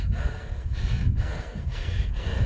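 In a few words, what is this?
breathing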